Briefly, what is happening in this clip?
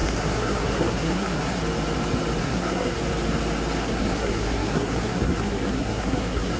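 Tracked mini combine harvester's engine running steadily as the machine drives across the yard on its tracks.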